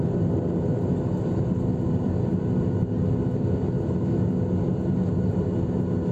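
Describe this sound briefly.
Airliner jet engines running, heard from inside the passenger cabin as the aircraft moves on the ground: a loud, steady drone with several steady humming tones.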